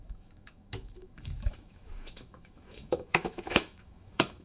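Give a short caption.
Hands handling trading cards and plastic card holders on a table: scattered light clicks and taps.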